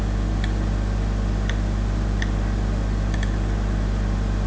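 A few faint computer mouse clicks, some in quick pairs, over a steady low electrical hum from the recording setup.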